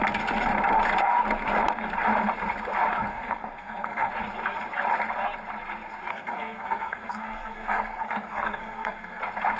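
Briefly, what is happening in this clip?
Water rushing and splashing along the hull of a 505 racing dinghy under sail, with scattered short knocks and rattles from the boat's fittings and rigging.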